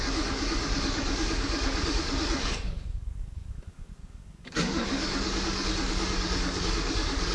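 A Datsun 280Z's rebuilt L28 straight-six is cranked on the starter motor in two bouts, about three seconds, a pause of about two seconds, then cranking again. It does not settle into a run; the owner thinks fuel pressure has to build back up after the fuel line was disturbed.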